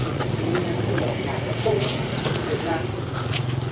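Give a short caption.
Voices talking in the background over a steady low hum, with a few sharp snips of pruning shears cutting branches.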